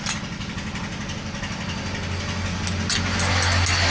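Metal clicks of a spark plug box spanner and tommy bar as a spark plug is screwed into the cylinder head of a Bajaj Maxima Z engine: two clicks at the start and a small cluster about three seconds in. Under it runs a steady low hum that swells a little near the end.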